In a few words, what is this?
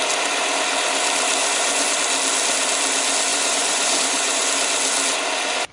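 belt sander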